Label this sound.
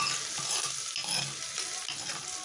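frying food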